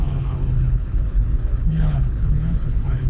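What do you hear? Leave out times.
Steady low rumble of a Toyota's engine and tyres heard from inside the cabin while driving, with a voice speaking a few short, indistinct phrases over it.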